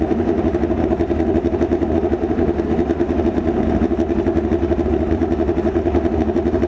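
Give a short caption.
Midget race car's engine heard from an onboard camera in the cockpit, running steadily at an even speed.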